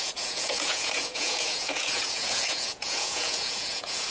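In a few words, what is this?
spray can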